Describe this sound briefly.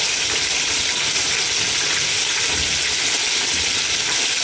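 Two whole fish sizzling steadily in very hot oil in a frying pan, with hot oil being spooned over them.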